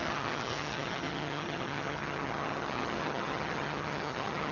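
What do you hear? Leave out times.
Busy road traffic: a steady wash of cars, vans and lorries passing, with engine and tyre noise.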